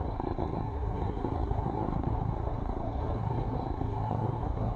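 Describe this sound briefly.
Steady cabin noise of an off-road vehicle driving on a sandy dirt track.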